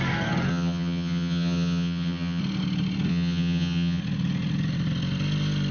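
Yamaha three-wheeler's single-cylinder engine running at low speed under light throttle, the revs rising briefly about one and a half seconds in and again near the end.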